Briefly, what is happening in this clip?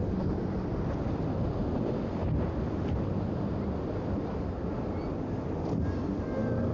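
Rough inlet waves breaking and heavy wind buffeting the microphone, with the steady drone of a center-console boat's twin Yamaha 150 outboards running through the chop.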